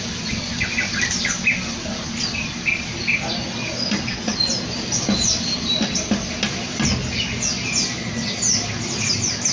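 Rooster's beak tapping on window glass as it pecks at its own reflection: a few sharp taps, the loudest about seven seconds in. Small birds chirp throughout.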